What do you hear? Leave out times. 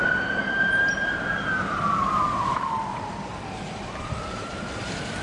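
Fire engine siren in wail mode: each cycle climbs quickly.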